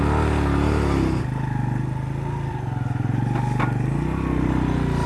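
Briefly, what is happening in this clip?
Motorcycle engine running while the bike is ridden slowly over a rough, rocky track, its pitch rising and falling as the throttle opens and closes.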